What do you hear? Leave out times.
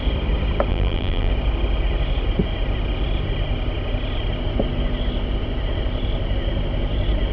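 Steady chorus of summer insects.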